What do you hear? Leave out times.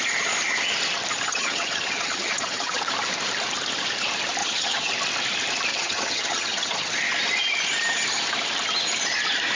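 Steady trickle of running water, with short bird chirps now and then over it.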